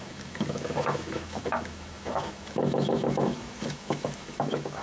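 Hands working a new rubber gasket into the groove of a Honda NTV 650's aluminium valve cover: scattered light knocks and taps with some rubbing, a quick cluster of knocks about three seconds in.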